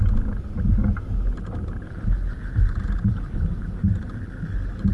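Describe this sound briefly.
Small waves slapping against a kayak hull: an uneven low rumble with scattered sharp knocks.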